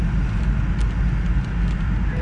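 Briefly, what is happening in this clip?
Car driving through wet traffic, heard from inside the cabin: a steady low engine and road rumble with tyre hiss off the wet road.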